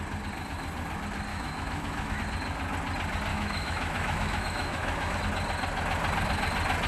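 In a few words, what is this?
truck engine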